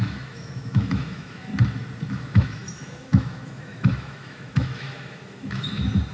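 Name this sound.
basketball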